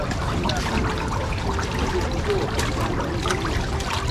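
Water trickling and splashing steadily, with many small patters and a low rumble under it. Faint talk of people in the background.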